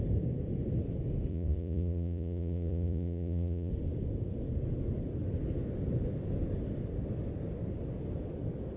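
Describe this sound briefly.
Wind buffeting an action camera's microphone over the wash of surf, a steady low rumble without breaks.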